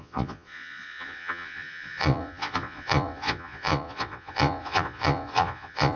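Gas hissing faintly from a camper-van hob burner, then the hob's igniter clicking repeatedly, the loudest clicks about three-quarters of a second apart, as the burner is tried after the gas hose fitting was reconnected.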